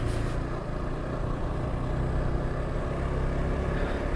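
KTM RC 200 motorcycle's single-cylinder engine running steadily while riding, with wind noise over the microphone.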